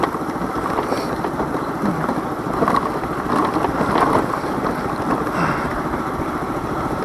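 Daelim Witty 100 small scooter riding downhill on a rough village road: the small engine runs with a steady rough rumble of tyres and road, dotted with small irregular knocks from the surface.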